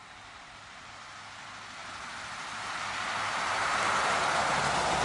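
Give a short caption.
1956 Mercury Montclair convertible with its 312 cubic-inch V8 driving past.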